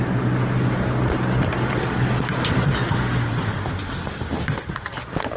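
Engine of a car stuck in deep snow, running at steady revs as it tries to get out, dying away about three and a half seconds in. Scattered sharp clicks and knocks follow near the end.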